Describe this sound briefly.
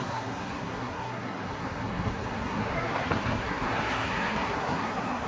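Street traffic noise: a steady hum of road traffic.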